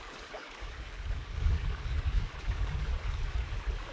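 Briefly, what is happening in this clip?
Shallow rocky stream babbling steadily over stones, with an uneven low rumble that swells and fades.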